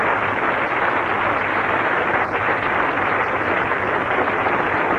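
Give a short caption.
Steady hiss of even noise, with no speech and no distinct events.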